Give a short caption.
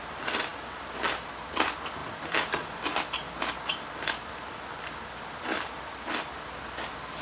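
A person biting and chewing crisp young-radish kimchi (chonggak kimchi) close to the microphone: a string of sharp crunches and wet chewing sounds.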